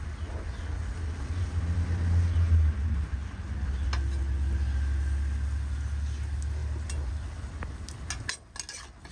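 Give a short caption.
Cooking in an iron wok.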